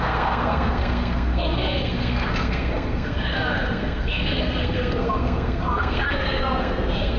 Ministry of the Interior, Taipei City - Nonviolent occupation
Nonviolent occupation, Zoom H4n+ Soundman OKM II
18 August 2013, 22:28